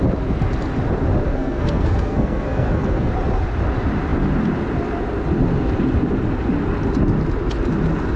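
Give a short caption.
Riding noise from an electric motorbike on the move: wind rushing over a GoPro's microphone with steady tyre and road rumble, under a faint wavering hum.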